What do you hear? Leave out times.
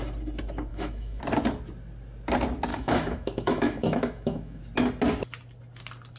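Plastic sauce bottles and clear plastic refrigerator door bins knocking and clicking against each other as bottles are set in and shifted around, in irregular clusters of sharp taps and thunks.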